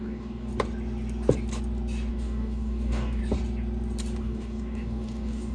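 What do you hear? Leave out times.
Quail skin being peeled off the carcass by hand, feathers still attached: soft, irregular crackling and small ticks, with a few sharper clicks, over a steady low hum.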